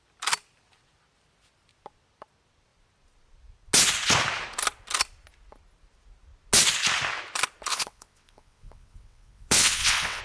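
Three shots from a suppressed Beretta BRX1 straight-pull rifle in .308 Win, about three seconds apart, each followed by two quick clicks as the straight-pull bolt is cycled back and forward. A single sharp click comes first, under half a second in.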